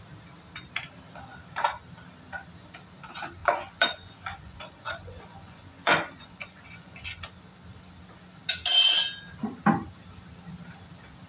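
A metal turner clicking and tapping against a non-stick frying pan as shallow-frying lentil fritters are turned, with a loud short hiss lasting about half a second near the end.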